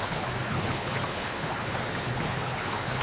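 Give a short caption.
Heavy rain on flooded streets with running floodwater, a dense steady hiss that swells and eases slowly, with a faint low hum underneath.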